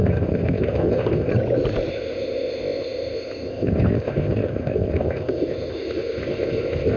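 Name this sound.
scuba bubbles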